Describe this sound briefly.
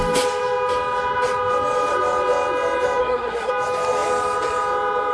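Several car horns held down together in one long continuous hoot, a few pitches sounding at once, from a convoy of cars arriving in celebration.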